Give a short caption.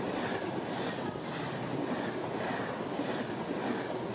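Passenger train passing close by at a station.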